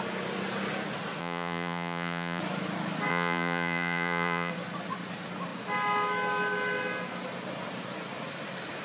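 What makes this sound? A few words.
vehicle horn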